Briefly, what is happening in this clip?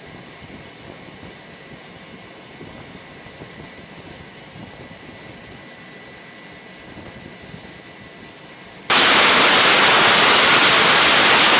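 F/A-18F Super Hornet jet engines on a carrier catapult: first a steady, fairly quiet running with a thin whine.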